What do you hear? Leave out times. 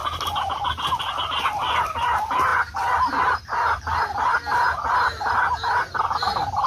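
A bird giving a rapid, unbroken run of clucking calls.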